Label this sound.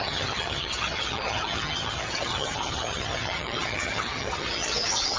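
bird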